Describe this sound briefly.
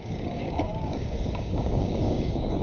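BMX bike tyres rolling over concrete skatepark ramps, a rumble that swells and fades as the bike speeds up and slows.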